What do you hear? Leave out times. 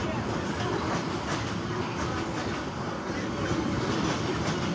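Bangladesh Railway passenger coaches rolling past close by at speed: a steady loud rumble with the wheels clattering on the rails throughout.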